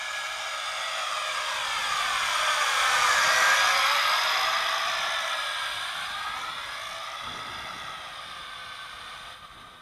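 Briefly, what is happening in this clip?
JJRC H26 quadcopter's motors whining, the pitch rising and falling as the throttle changes.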